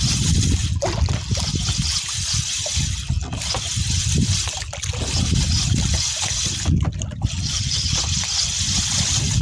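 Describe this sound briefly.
Water lapping and trickling against the hull of a small fishing boat, coming in irregular low surges over a steady hiss.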